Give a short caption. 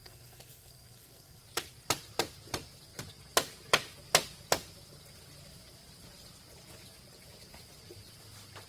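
A series of sharp knocks or strikes, each ringing briefly, about twenty in all.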